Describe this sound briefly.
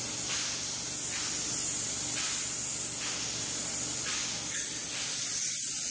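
Spray gun hissing steadily as it sprays Permaseal roof coating onto an RV roof.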